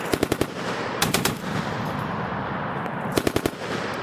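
Browning M2 .50-calibre heavy machine gun on a tripod firing three short bursts of four or five rounds each, with about a tenth of a second between shots.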